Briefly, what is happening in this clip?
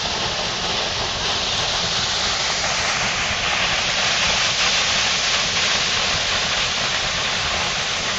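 Mountain waterfall pouring from a rock cleft and splashing onto the rocks below.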